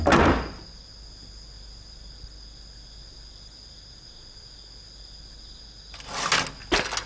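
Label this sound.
door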